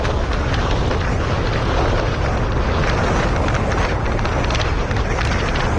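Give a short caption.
Wind buffeting a GoPro's microphone while a bicycle rides at about 35 mph: a loud, steady, unbroken rumble with a rushing hiss above it.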